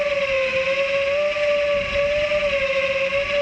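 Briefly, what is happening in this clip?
FPV quadcopter's motors and propellers whining steadily while cruising.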